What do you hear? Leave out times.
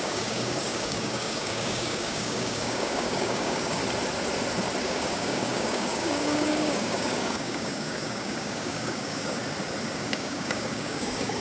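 Shallow rocky stream running steadily over stones.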